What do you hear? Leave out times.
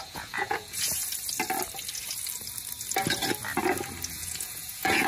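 Chopped onions frying in oil in a large metal pot over a wood fire, sizzling, while a metal ladle stirs and scrapes against the pot.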